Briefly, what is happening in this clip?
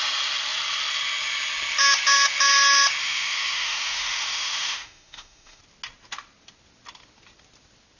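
Battery-operated 1960s Bandai tin Volkswagen convertible toy running while held off the ground.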